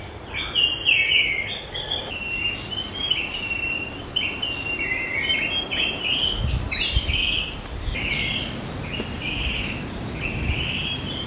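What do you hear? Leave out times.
Outdoor ambience of birds chirping and insects calling continuously, a dense run of short, varied chirps.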